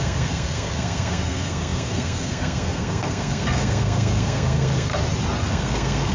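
Pav bhaji sizzling on a large flat iron griddle as a steel ladle spreads it, with two sharp metal clinks of the ladle against the griddle in the second half, over a low steady rumble.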